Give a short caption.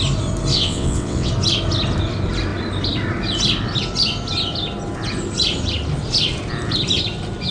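Small songbirds chirping.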